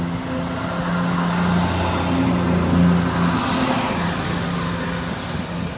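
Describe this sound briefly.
Southern multiple-unit passenger train running past the platform.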